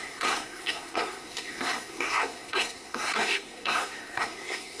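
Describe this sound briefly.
Spatula stirring boiled sago pearls in ghee in a non-stick kadai.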